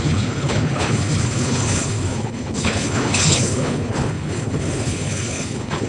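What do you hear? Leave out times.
Diesel-hauled passenger train passing at close range on a street-running track.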